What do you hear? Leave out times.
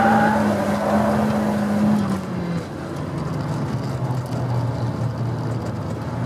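Cabin sound of a 1999 Nissan Silvia S15 Spec R's turbocharged SR20DET four-cylinder driven hard on track.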